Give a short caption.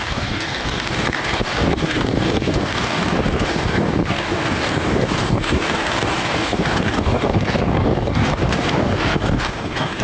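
Wind rushing over the microphone of a camera on a mountain bike riding down a dirt trail, with the tyres rolling over dirt and many small knocks and rattles from the bike going over bumps.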